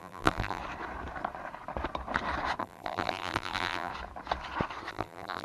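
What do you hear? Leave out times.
Kayak being paddled: the paddle blades splash and rush through the water, with a scatter of sharp clicks and knocks.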